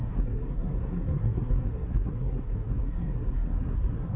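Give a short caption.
Road and tyre noise inside the cabin of a Tesla Model 3 on the move: a steady low rumble with no engine note, as the car is electric.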